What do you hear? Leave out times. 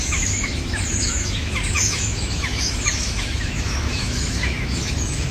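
Waterfall pouring steadily, with many small birds chirping and singing throughout in short falling high notes.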